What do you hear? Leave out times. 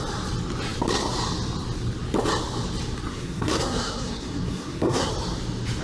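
A tennis rally: a ball struck back and forth with racquets, the near one a Wilson Ultra 100 v4.0 strung with Luxilon polyester.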